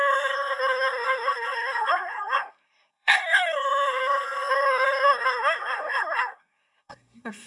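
A dog howling: two long howls, each starting high, sliding down to a held note and wavering toward the end.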